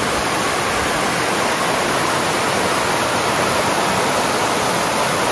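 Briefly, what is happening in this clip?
Shallow rocky river rushing over stones in small rapids.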